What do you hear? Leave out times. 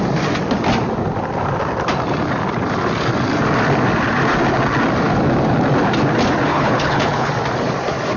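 Skateboard sounds: a few sharp tail pops and board landings.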